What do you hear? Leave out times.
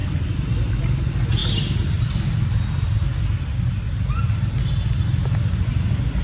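Outdoor forest ambience: a steady low rumble and a thin steady high-pitched hum, with a few brief faint animal calls.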